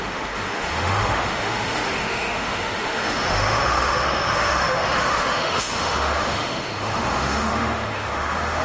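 Road traffic in a Chinese city: a steady wash of car, bus and truck engines and tyres, with a thin high squeal in the middle and a short sharp click about five and a half seconds in.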